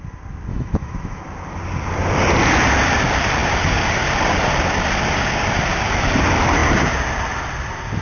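A National Express East Coast HST with Class 43 diesel power cars passing through at speed: a loud rush of wheels and air that builds quickly, holds for about four seconds as the coaches go by, then fades as the train runs away.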